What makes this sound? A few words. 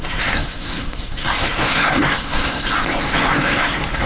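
concrete tamping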